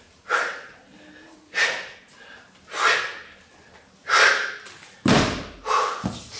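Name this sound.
breathing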